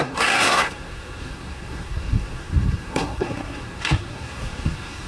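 A brief loud noisy burst of about half a second at the start, then a person climbing down a ladder and moving on wooden deck boards: scattered low thuds of footsteps and a few sharp clicks and knocks about three and four seconds in.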